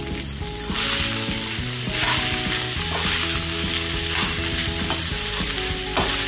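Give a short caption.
Cooked rice being stir-fried with a crackling tempering of mustard seeds, dals, chillies and nuts in hot oil in a nonstick kadai. A metal slotted spoon scrapes and tosses it again and again over a steady sizzle.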